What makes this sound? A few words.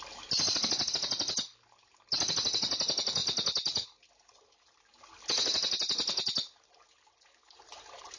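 bird song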